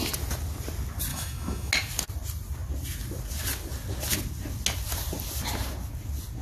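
Hoof nippers cutting a horse's hoof wall: two sharp snaps, a loud one about one and a half seconds in and a lesser one about four and a half seconds in, with fainter clicks between.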